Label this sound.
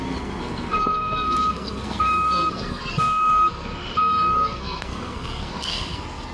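backup alarm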